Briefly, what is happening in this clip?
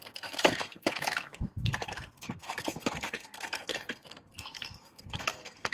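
Rental bike rattling as it rolls over sidewalk paving: the front basket and handlebar fittings clatter in a rapid, irregular run of small clicks and knocks.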